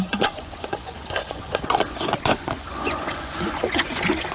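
Light, irregular clicks and taps of small plastic parts being handled, as the MIOX purifier is put down and the water bottle is capped after dosing.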